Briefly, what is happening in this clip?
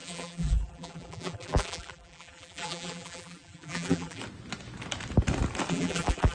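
Thin red plastic carrier bag rustling and crinkling as wrapped pastries are picked up and dropped into it, with a few sharp taps along the way.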